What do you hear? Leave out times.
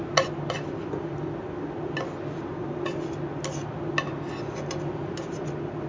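Wooden chopsticks scraping and tapping against a frying pan as stir-fried potato and green bean strips are pushed out onto a plate. The sharp clicks come in clusters.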